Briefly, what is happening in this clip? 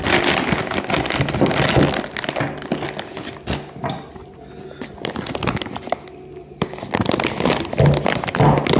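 Plastic wrapping and cardboard packaging crinkling and rustling in irregular bursts as they are handled, with occasional sharp cracks and knocks.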